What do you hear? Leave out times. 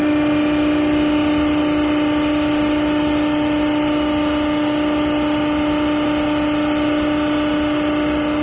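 Electric hydraulic power pack of a vertical textile baler running with a steady hum.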